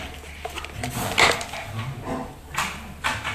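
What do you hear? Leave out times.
Plastic washing-machine drain pump parts being handled: scattered clicks, scrapes and rustles as the pump motor is worked free of its housing.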